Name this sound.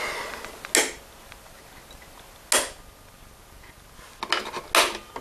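toggle switch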